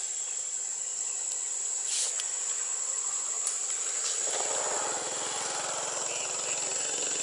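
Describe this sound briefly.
Steady, high-pitched insect drone, one unbroken tone, with a few faint clicks.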